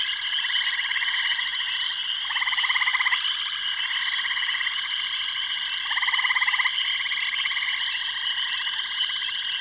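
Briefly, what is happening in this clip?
Jungle frog chorus: a steady high trilling.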